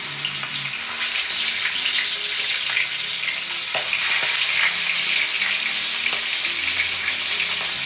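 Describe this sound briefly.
Marinated chicken pieces sizzling in hot oil in an aluminium wok.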